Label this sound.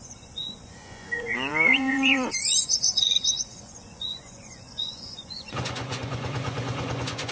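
cow, birds, tractor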